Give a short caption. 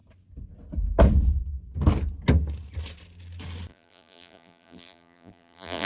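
Songbirds give several short trilled chirps over a low steady hum.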